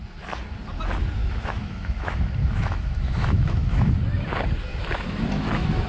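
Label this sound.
footsteps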